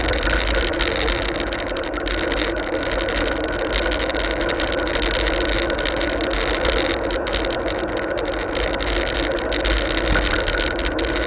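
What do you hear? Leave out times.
Steady riding noise on a bicycle-mounted camera's microphone: low wind rumble and tyre-on-road noise, with a constant hum running under it.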